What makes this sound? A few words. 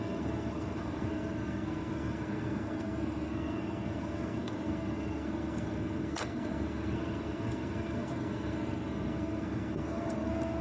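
hydraulic puller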